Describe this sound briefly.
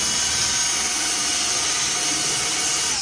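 Parkside cordless drill driver driving screws into chipboard.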